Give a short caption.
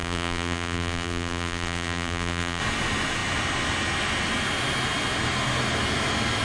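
Handheld electric heat gun blowing hot air steadily over wet epoxy resin, a constant rushing hiss with a faint motor whine.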